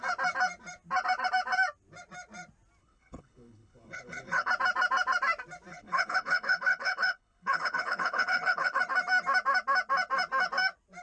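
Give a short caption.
Canada goose honking and clucking.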